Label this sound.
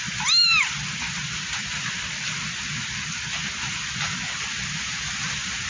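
kitten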